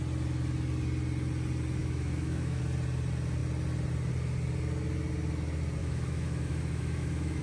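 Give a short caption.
Twin piston engines of an Aero Commander L-26B in cruise flight, heard inside the cockpit as a loud, steady, low drone.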